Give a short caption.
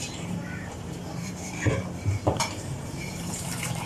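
Metal skimmer clinking and scraping against a stainless steel cooking pot as boiled cabbage leaves are scooped out of the water, a handful of sharp clinks spread through the stretch.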